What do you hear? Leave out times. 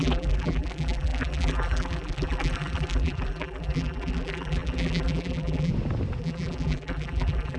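Wind rushing over the camera microphone on a fast mountain-bike descent, mixed with the constant rattle and knocks of the bike over rough trail.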